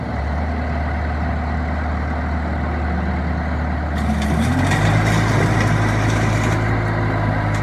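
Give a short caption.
Bobcat A300 skid-steer loader's diesel engine running while the machine drives and works its loader arms. The engine speed rises and falls in steps several times and holds steady between changes, with a few sharp clanks.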